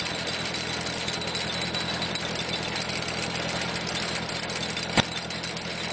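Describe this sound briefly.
Tractor engine running steadily, driving a PTO cone-screw log splitter, with sharp cracks now and then as the screw bores into the log.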